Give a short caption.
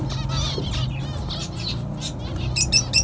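A small flock of white zebra finches (snow white and penguin mutations) calling, with many short, quick chirps overlapping, and wings fluttering as birds fly between the clay pot nests. A steady low hum runs underneath.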